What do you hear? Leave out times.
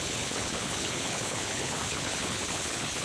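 A cocktail crackling fountain firework burning, a steady loud hiss of spraying sparks.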